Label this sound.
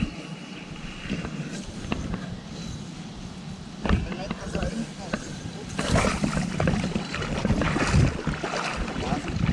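landing net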